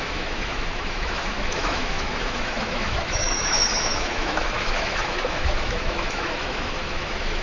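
Steady rush of flowing water.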